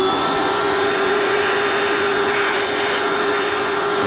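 Shop vacuum running with a steady whine over a rushing hiss, cleaning metal chips off the milling vise and part.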